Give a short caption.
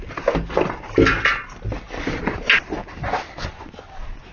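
Bicycle tyres and wheels being pulled apart from a tangled pile: irregular rubbing, rustling and knocks.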